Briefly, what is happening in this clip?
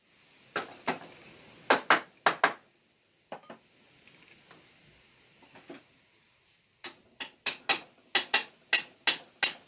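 Hammer blows in a woodworking shop, fitting the leg-vice jaw and its steel threaded rod. First a few separate knocks.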